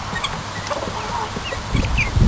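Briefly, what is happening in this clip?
Scattered short calls of poultry.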